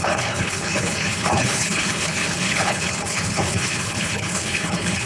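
Seasoned skin-on chicken thighs frying in hot oil in a pan: a steady sizzle with a few scattered pops.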